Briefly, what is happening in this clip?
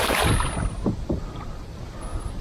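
A hooked fish splashing and thrashing at the water's surface during the fight, in two bursts.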